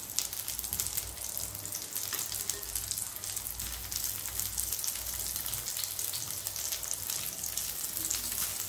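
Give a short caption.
Egg-battered luncheon meat slices frying in hot oil in a pan: a steady sizzle with many fine crackles and pops.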